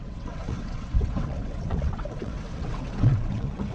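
Sea water sloshing and slapping against a small boat's hull, with low thumps about a second in and, loudest, a little over three seconds in.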